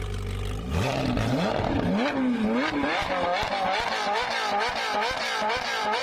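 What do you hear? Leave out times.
Ferrari 458 Speciale's 4.5-litre V8, running through an Fi Exhaust valved system, revved repeatedly while stationary. It idles.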